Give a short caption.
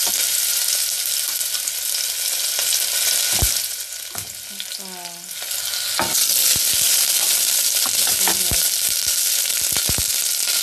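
Garlic sizzling in hot oil in a stainless steel pot.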